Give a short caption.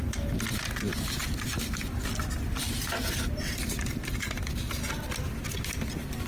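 Hands handling the plastic control-panel assembly of an HP LaserJet Pro printer: scattered small clicks and rustles over a low steady hum.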